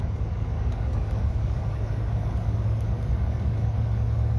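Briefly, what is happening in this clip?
Volvo B9TL tri-axle double-decker bus driving along, heard from inside the passenger saloon: its 9.4-litre six-cylinder diesel engine gives a steady low drone.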